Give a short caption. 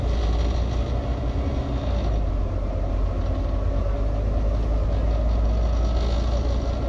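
Ride noise on the upper deck of a moving Volvo B9TL Wright Gemini double-decker bus: a steady low rumble of the diesel engine and road, with occasional knocks and rattles from the body.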